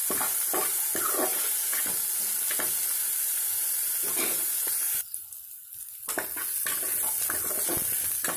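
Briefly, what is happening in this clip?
Chopped onions sizzling as they fry in hot oil in a metal pot, with a spatula scraping and knocking against the pot as they are stirred.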